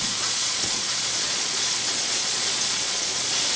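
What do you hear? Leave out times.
Chuck roast browning in canola oil in a hot skillet, sizzling steadily, with two faint clicks.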